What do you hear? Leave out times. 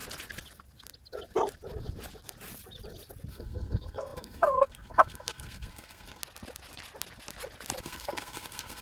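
Footsteps crunching on a dirt and gravel road, with low rumble from the handheld camera.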